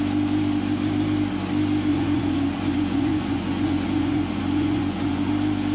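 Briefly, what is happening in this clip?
2005 Yamaha R1's inline-four engine idling steadily, freshly started on new oil after the starter was replaced and the engine put back together.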